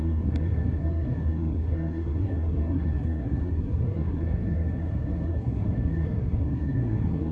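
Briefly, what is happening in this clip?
Airliner cabin noise in flight: a steady low rumble with several constant engine tones over it.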